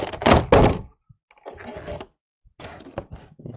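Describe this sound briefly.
Stiff clear plastic packaging being handled and pried out of a cardboard collection box: clusters of sharp clicks, crinkles and knocks.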